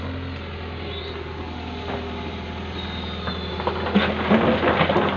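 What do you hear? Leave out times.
Diesel engine of a Hitachi crawler excavator running steadily.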